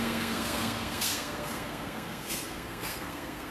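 TIG welding arc burning on a steel pipe joint as filler rod is fed in: a steady hiss with a low hum that fades about a third of the way in, and a few short clicks near the middle and end.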